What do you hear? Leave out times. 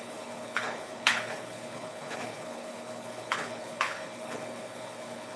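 Steady machine hum of the running Xerox Alto computer and its Diablo disk drive.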